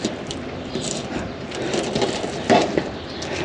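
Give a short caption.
A knife slicing through a sea robin while filleting it along the back, with soft scraping of blade and fish on cardboard and a few sharp clicks and knocks.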